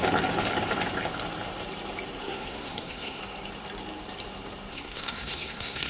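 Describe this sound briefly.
Fresh coconut water pouring in a steady stream from a bowl into a pot of braised pork intestine, splashing onto the pieces and into the sauce.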